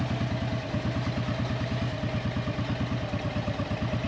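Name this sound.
motorcycle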